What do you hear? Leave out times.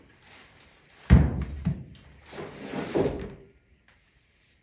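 Household items, a blender and a steam iron among them, being set down and moved about on a tiled kitchen counter: a series of irregular knocks, clatters and thuds.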